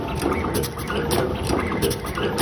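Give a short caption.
Automatic wire crimping and twisting machine running: rapid, uneven clicking and tapping from its mechanism, over a steady tone.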